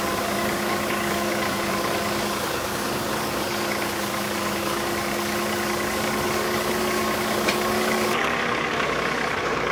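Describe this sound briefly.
John Deere compact tractor's diesel engine running steadily under load as it pulls a box blade through dirt.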